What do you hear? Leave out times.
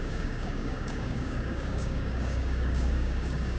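Night street ambience: a steady low rumble of distant traffic and outdoor air.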